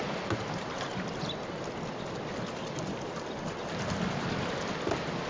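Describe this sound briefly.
A few sharp clicks as a vinyl record is handled and set down on a turntable platter, over a steady rushing background noise.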